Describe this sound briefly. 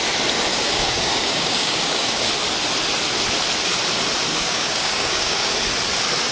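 Water of a rocky mountain stream running over stones and small cascades.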